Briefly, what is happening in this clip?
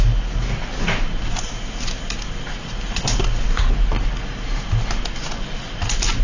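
Hockey trading cards and foil pack wrappers handled on a table: scattered light clicks and taps of cards.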